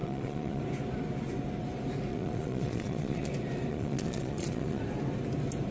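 Steady mechanical hum of supermarket refrigeration and ventilation machinery, with a faint steady whine over it and a few faint ticks.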